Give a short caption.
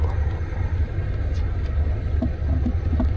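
Combine harvester running while picking corn: a steady low rumble.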